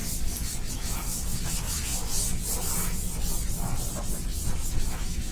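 Chalkboard duster wiping chalk off a chalkboard in quick back-and-forth strokes, a rhythmic scratchy rubbing several times a second.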